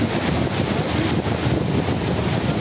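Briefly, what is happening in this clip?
Steady rushing of a mountain stream fed by melting snow.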